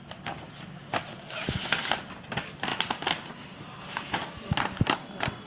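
Cardboard doll boxes and their plastic packaging being handled and opened: a run of rustles, scrapes and light knocks, with a few sharper knocks near the middle and end.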